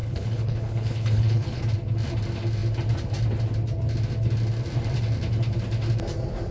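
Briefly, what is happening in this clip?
Steady low rumble and hum of an aerial cable car gondola travelling along its cable, heard from inside the enclosed cabin.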